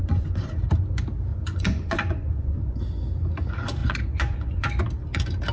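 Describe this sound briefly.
Irregular small plastic clicks and rattles from wiring connectors and bulb sockets being handled and plugged into the back of a C3 Corvette's instrument cluster, over a steady low hum.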